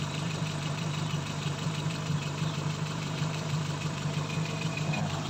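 Toyota 2E carbureted four-cylinder engine idling steadily and faintly. It is being run so its vacuum hoses can be checked for leaks, which the owner suspects are behind its hard starting.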